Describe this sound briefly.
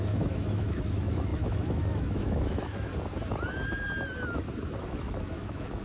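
Motorboat engine running steadily at speed, with heavy wind buffeting on the microphone and the rush of churned wake water.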